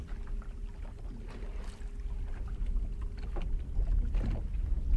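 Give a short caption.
Wind buffeting the microphone in an uneven low rumble, with small waves slapping against a fishing boat's hull.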